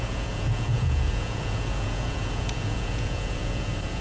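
A steady low hum with an even hiss over it, and a couple of soft low bumps about a second in.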